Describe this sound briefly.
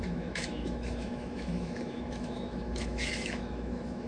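Scattered small clicks and brief rustles of a cosmetics package being opened and handled, as a color corrector tube is unpacked.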